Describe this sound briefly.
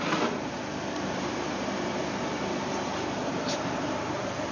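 Steady mechanical hum of running workshop machinery.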